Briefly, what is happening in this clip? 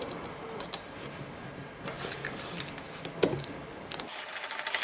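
Hand screwdriver turning a screw into the plastic housing of a Bluetooth speaker, with faint handling clicks.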